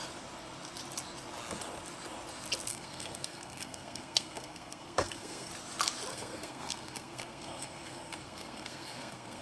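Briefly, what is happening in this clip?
Close-up chewing of air-fried leftover pizza, with scattered soft clicks and smacks from the mouth and from the crust being pulled apart by hand. A low steady hum runs underneath.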